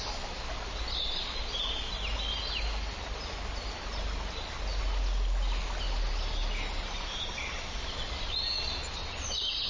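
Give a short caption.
Outdoor ambience of small birds chirping: many short, high, quick-falling calls over a steady hiss.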